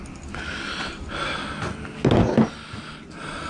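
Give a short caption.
Metal tools and hardware clinking and knocking as they are handled in a toolbox.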